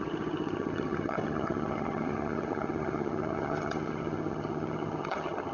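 Skateboard on concrete: a clack about one and a half seconds in as the board goes down and is ridden, and a sharp, louder clack near the end. Underneath runs the steady hum of an idling engine, which fades out about five and a half seconds in.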